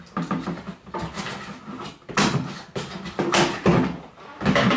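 Cardboard box and packaging being handled as parts are taken out, with rustling and a few sharp crackles or knocks roughly a second apart.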